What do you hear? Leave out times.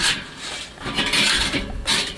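Burning coconut charcoal briquettes being tipped from a metal chimney starter into a charcoal basket. Hard lumps clatter and scrape against the metal and each other in several separate pours.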